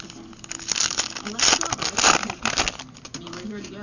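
Trading cards shuffled and flicked through by hand: a quick run of papery clicks and rustles from about a second in, with two louder snaps in the middle.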